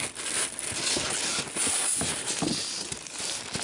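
Polystyrene foam packing blocks rubbing and scraping against the cardboard box while the black plastic wrap rustles, as a boxed amplifier is pulled out of its packaging; an irregular, noisy handling sound with short scrapes throughout.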